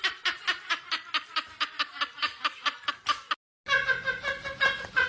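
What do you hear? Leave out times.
A flock of white domestic ducks quacking.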